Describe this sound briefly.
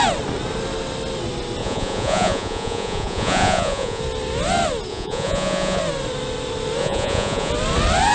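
FPV freestyle quadcopter's brushless motors and propellers whining. The pitch swoops up with each throttle punch and settles back, several times over.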